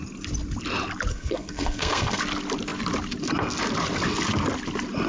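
Scattered light knocks and clunks of gear being handled on a small boat's hull and deck, over the low wash of water lapping against the boat.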